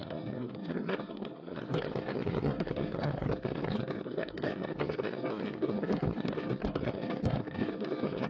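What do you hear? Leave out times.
A road bicycle rattling over cobblestones, heard through an action camera riding along with it: a dense, continuous clatter of wheels and frame jolting on the stones.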